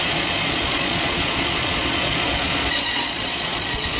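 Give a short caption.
Homemade band sawmill cutting lengthwise through an old coconut-palm log: a steady hiss of the blade in the wood over the machine's running, brightening at times.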